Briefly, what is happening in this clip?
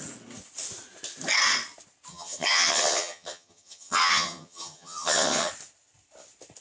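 Boxer puppies barking.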